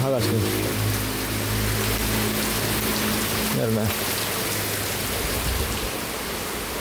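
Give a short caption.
Heavy rain falling steadily, an even hiss of drops on the ground and roofs.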